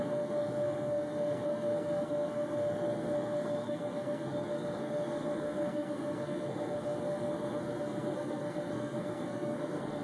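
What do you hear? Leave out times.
Cabin noise of an Embraer Phenom 100 in descent: a steady rush of airflow and its twin turbofan engines.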